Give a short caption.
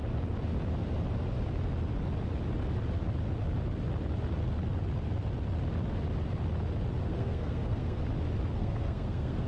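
Luscombe light aircraft in flight: a steady drone of engine and propeller mixed with wind rushing over the wing-mounted camera, heaviest in the low end and unchanging throughout.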